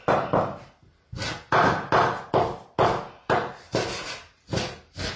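Large chef's knife cutting raw beef into small pieces on a wooden cutting board: a quick series of knocks of the blade against the board, about two to three a second, with a short pause about half a second in.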